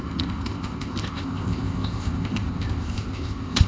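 Hands handling a soft vinyl figure on a card stand: faint small clicks and rustles, then one sharp knock near the end as the figure is set down on the card.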